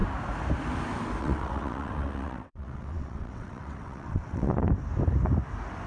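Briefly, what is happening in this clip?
Road traffic running steadily on a street, with wind gusting on the microphone in irregular low thumps.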